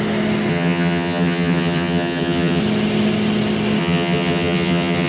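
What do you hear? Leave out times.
Electric fan running with a steady hum that does not change.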